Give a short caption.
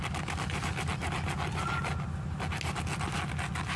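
Repeated scratchy rubbing and tapping of a small hard object against a woven plastic floor mat, over a steady low hum.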